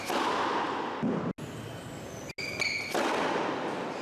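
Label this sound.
tennis ball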